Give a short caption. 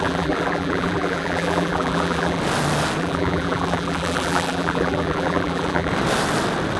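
Radio-controlled model airplane in flight, heard from its onboard camera: steady wind rush over the microphone with the hum of the propeller and motor underneath, and brief gusts of hiss now and then.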